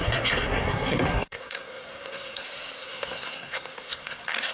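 Bar clamps being handled and tightened on a glued plywood frame: scattered sharp clicks and knocks of the clamp bars and jaws, loudest in a cluster about four and a half seconds in. A steady background hiss cuts off abruptly about one and a half seconds in.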